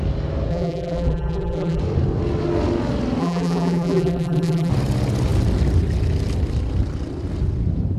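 Propeller airplane flying low past overhead. The steady engine drone grows louder toward about five and a half seconds in, and its pitch falls as it goes by.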